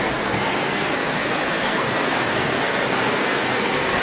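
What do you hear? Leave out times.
Rain falling steadily on the roof, heard from inside beneath it.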